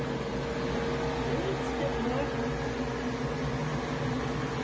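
Extremely loud shop machinery from the glass-bead blasting setup running steadily: a constant hum at a few fixed pitches over an even hiss.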